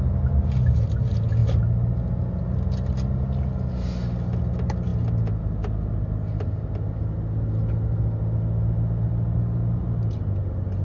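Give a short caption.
Car engine and road noise heard from inside the cabin while driving: a steady low drone, with a few faint clicks.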